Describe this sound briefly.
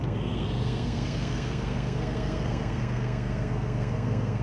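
A John Deere QuikTrak stand-on mower and a Stihl string trimmer running together in a loud, steady engine drone.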